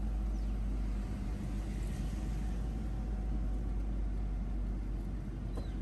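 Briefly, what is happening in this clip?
Steady low rumble of a car driving along a road, heard from inside the cabin.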